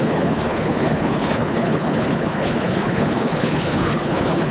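Passenger train running as it pulls into a station: a steady, loud rush of wheel and running noise with a low hum underneath.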